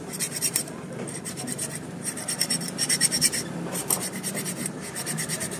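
A hand file rasping on the steel of a bicycle freehub, scraping rust off its ratchet teeth in runs of quick strokes with short breaks between them.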